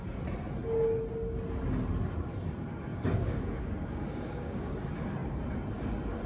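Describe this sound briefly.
Steady mechanical rumble and clatter of running machinery.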